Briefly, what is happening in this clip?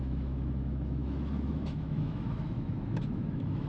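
Honda Fit heard from inside the cabin while creeping in slow traffic.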